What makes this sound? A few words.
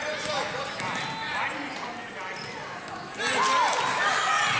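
basketball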